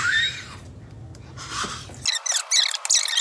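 A spatula scraping chocolate cake batter out of a glass mixing bowl, a run of short scrapes and clicks in the second half.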